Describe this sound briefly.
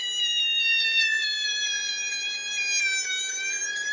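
Bandsaw running and cutting through a wood block: a steady high whine that sags and wavers in pitch as the cut loads the saw.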